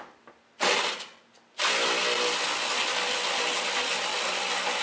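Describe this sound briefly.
Cordless power driver spinning out 10 mm bracket bolts.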